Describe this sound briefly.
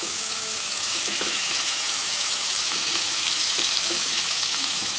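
Marinated chicken drumsticks shallow-frying in hot oil in a pan.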